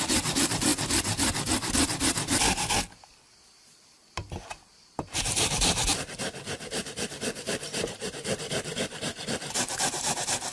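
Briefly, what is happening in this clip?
Onion being grated on a metal hand grater: fast, rhythmic rasping strokes in several runs with short breaks between them.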